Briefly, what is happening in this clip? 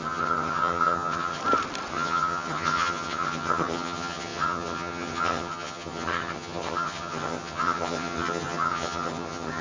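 Birds calling in quick runs of short, honking notes, coming and going in several spells.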